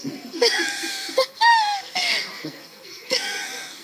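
A person laughing in several short, breathy, high-pitched bursts.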